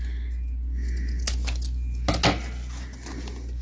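Paper rustling and crinkling as die-cut paper flowers are handled and pushed into a paper cone, with a few light clicks, the loudest about two and a half seconds in, over a steady low hum.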